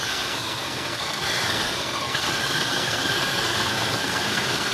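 Cordless drill running a step drill bit through A-pillar trim clamped in a vise: a steady motor whine with the bit cutting, its pitch lifting briefly about one and a half seconds in.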